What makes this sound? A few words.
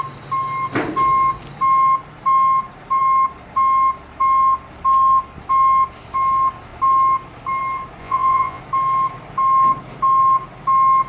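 backup alarm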